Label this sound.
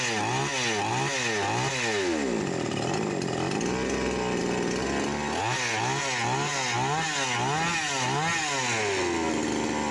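chainsaw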